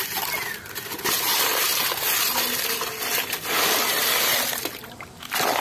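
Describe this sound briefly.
A hand digging and scraping through wet gravel in a plastic toy dump truck's bed: the small stones crunch and clink against each other and the plastic.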